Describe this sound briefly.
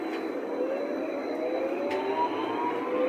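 Berlin U-Bahn HK-class train pulling away: the traction drive gives several whining tones that glide upward together as it gathers speed. There are a few sharp knocks along the way.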